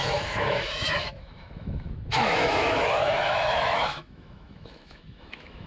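Hand-held fire extinguisher discharging onto a burning pit bike in two bursts of loud hissing spray, the first lasting about a second and the second about two seconds, with wind rumbling on the microphone.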